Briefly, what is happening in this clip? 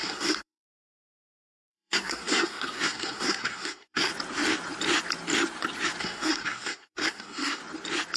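Close-miked chewing and crunching of braised pig stomach and fresh vegetables.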